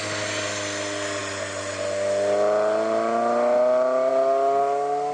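Honda Civic Type R EP3's K20 four-cylinder engine accelerating hard, its note climbing steadily in pitch and growing louder partway through.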